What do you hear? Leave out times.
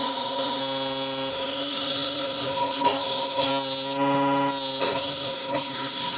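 Scroll saw running and cutting through hardboard: a steady motor hum under the rasp of the blade.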